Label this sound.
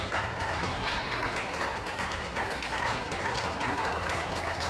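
applause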